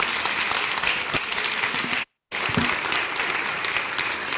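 Audience applauding, a dense steady clatter of many hands clapping, broken by a brief gap of total silence about halfway through.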